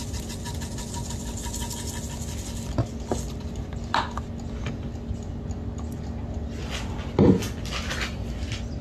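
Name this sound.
kitchen utensils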